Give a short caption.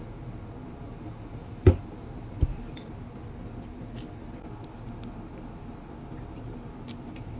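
Light clicks and taps from small metal parts being worked with needle-nose pliers on a bench mat.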